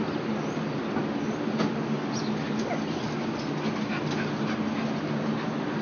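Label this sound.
dog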